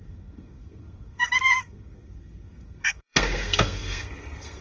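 A domestic cat meows once about one and a half seconds in, with a brief second call just before three seconds. Then the sound cuts abruptly to louder handling noise with a few knocks.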